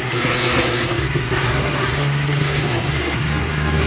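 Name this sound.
turntable motor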